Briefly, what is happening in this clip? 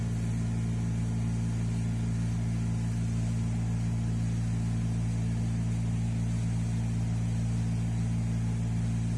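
A steady low hum made of several fixed low tones, unchanging throughout.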